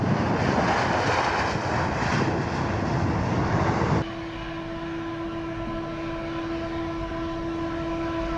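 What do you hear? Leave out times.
Ryanair Boeing 737 jet engines running loudly as the airliner comes in to land and rolls out on the runway.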